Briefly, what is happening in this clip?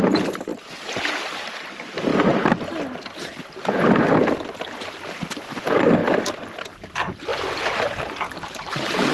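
Hobie Lynx kayak being shoved over a wooden boat ramp into the water.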